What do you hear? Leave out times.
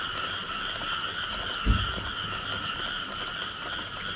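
A dense chorus of frogs calling after rain, a steady unbroken sound.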